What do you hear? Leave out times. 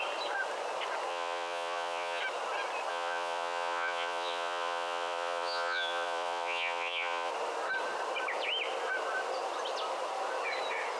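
An outdoor chorus of many short, high chirping calls, overlapping without a break, over a steady distant background din.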